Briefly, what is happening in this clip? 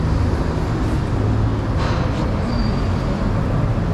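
City road traffic passing close by: motor vehicle engines running.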